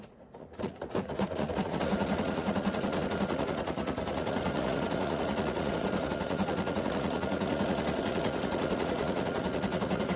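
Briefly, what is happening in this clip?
Brother PE800 embroidery machine stitching: a fast, steady needle clatter with a thin whine.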